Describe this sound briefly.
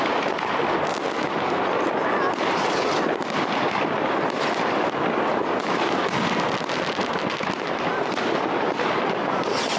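Aerial fireworks display: a dense, continuous run of shell bursts, bangs and crackling, with several louder crackling bursts standing out.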